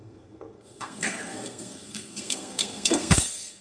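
Water boiling in a steel pot with chicken thighs in it, a bubbling hiss with scattered pops that starts about a second in. There is one louder low knock a little after three seconds.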